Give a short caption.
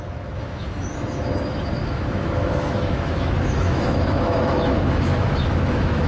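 Outdoor beach ambience fading in.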